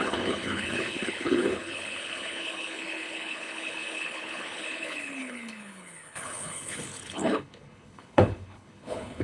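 Electric hand mixer beating butter and sugar, running steadily, then switched off about four and a half seconds in, its pitch falling as the motor winds down. A few short knocks follow near the end.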